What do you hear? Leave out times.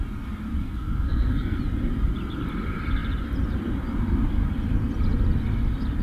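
Wind rumbling on the microphone, with faint birdsong chirping now and then.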